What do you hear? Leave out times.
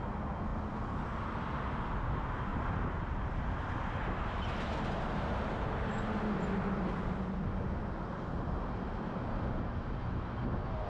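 Steady road noise of a car driving, with the sound of surrounding traffic.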